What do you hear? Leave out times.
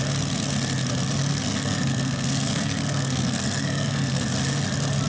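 Modified pulling tractor's engines idling steadily with a low, even rumble, held at the starting line.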